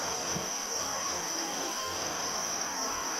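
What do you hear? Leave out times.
A steady chorus of crickets trilling.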